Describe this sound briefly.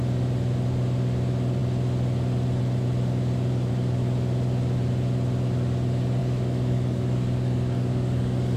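Beechcraft Bonanza's single piston engine and propeller droning steadily in level flight, heard from inside the cockpit.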